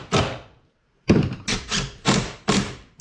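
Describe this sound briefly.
Cordless impact driver driving screws into a wooden bulkhead trim, in several bursts of rapid knocking with short pauses between.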